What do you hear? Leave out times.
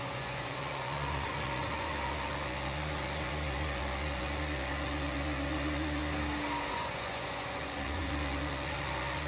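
Carpet extractor's vacuum motor running steadily as a hot-water extraction wand is drawn across an area rug, sucking the water back out of the pile. Its hum shifts in tone several times.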